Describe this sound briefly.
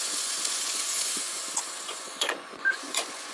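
Chicken pieces and onions sizzling in a nonstick frying pan as they are stirred with a silicone spatula, a steady hiss.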